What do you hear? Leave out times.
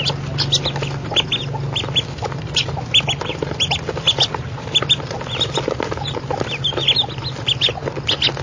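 A brood of young ducklings peeping.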